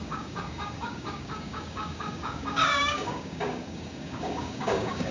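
Caged chickens clucking in a quick run of short notes, about four or five a second. About two and a half seconds in, one loud, longer call rises above them.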